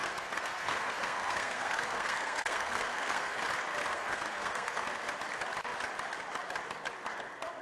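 Crowd applauding: a dense, steady clatter of many hands clapping that thins out near the end.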